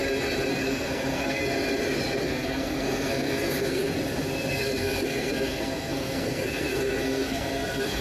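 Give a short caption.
Empty open-top coal cars of a CSX freight train rolling past: a steady rumble of steel wheels on rail, with a continuous squealing whine over it.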